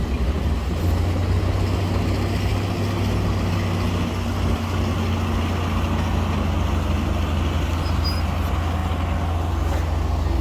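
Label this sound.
diesel engine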